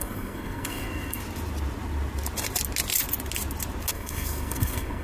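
Sharp clicks and light scrapes from a cardboard sleeve and a utility knife (cutter) being handled: a short cluster of clicks a little before halfway, then one louder click about four seconds in. A low steady hum runs underneath.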